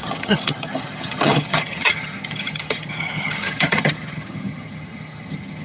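Several sharp knocks and rubs from a handheld phone being moved and handled, over a faint steady hiss inside a vehicle cab. The knocks fall about one and a half seconds in, near two seconds and around four seconds.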